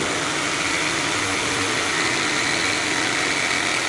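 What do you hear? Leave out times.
Electric jigsaw cutting through a wooden board: the steady, high buzz of the motor and reciprocating blade in the wood.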